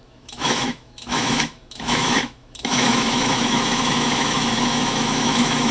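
11-cup electric food processor pulsed three times in short bursts, then run continuously with a steady motor hum, blending an oat, cheddar and bacon mixture with an egg into a dough.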